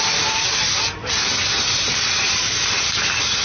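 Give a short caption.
Angle grinder with a flap disc running against the steel of a leaf-spring machete blade.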